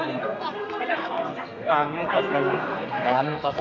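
People talking over one another, with the chatter of a crowd.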